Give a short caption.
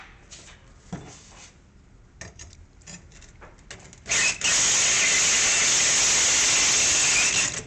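Corded electric drill spinning a diamond hole saw into a porcelain tile.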